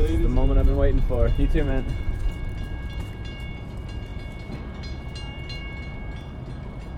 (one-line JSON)
{"title": "West Medford, Medford, MA, USA - outbound Lowell commuter rail arrives", "date": "2012-05-17 15:11:00", "description": "The 4:11pm outbound Lowell commuter rail arriving.\nSorry for the slight burst of wind right as the train arrives. I used the H4next to record this and the windscreen that came with it wasn't very good.", "latitude": "42.42", "longitude": "-71.13", "altitude": "12", "timezone": "America/New_York"}